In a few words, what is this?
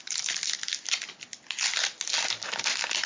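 foil wrapper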